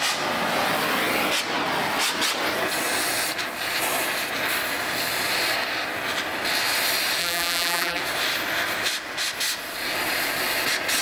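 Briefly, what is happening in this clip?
Oxy-fuel cutting torch running with a steady loud hiss as it burns through a rusted-in bolt on an exhaust Y-pipe flange.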